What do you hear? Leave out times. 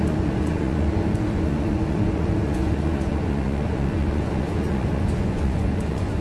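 Scania K230UB city bus's diesel engine and drivetrain running steadily at cruising speed, heard from inside the passenger cabin, with a steady whine over the engine hum and a few light clicks.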